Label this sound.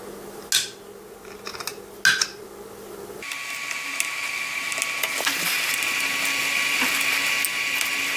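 electrical whine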